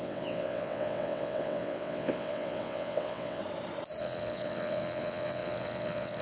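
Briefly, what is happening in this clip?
A steady, high-pitched chorus of summer insects in tall grass.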